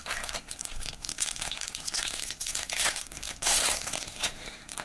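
Crinkling and tearing of a baseball trading-card pack wrapper as the pack is ripped open and handled, heard as a rapid, irregular run of crackles and rustles.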